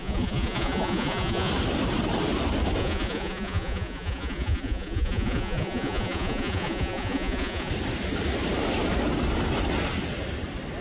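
Ocean surf breaking on the beach, with wind buffeting the microphone as a steady low rumble. It swells loudest about nine and a half seconds in.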